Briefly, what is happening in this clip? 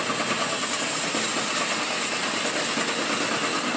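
Screw conveyor running steadily, its motor and auger carrying dry granular material, with a steady hiss of the material pouring through it.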